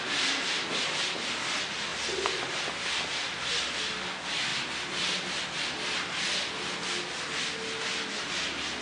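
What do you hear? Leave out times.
Cloth rubbed hard across a chalkboard, erasing chalk writing in rhythmic back-and-forth strokes: a dry, scratchy swishing.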